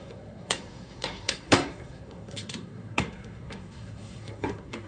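Scattered light clicks and knocks of a small metal pick and plastic parts on a Ricoh copier's drum (imaging) unit as it is probed and handled, about eight in all, the loudest about one and a half seconds in.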